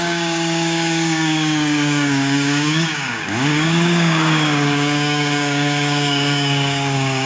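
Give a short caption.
Chainsaw cutting through a large white oak trunk: the two-stroke engine bogs down and revs back up again and again as the bar works through the cut.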